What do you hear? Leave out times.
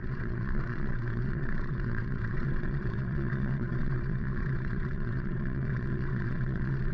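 2019 Can-Am Maverick Trail 800 side-by-side's V-twin engine running steadily while driving.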